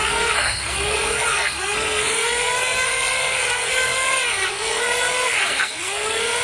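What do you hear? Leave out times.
Handheld electric planer running against a horse's hoof, trimming the hoof wall.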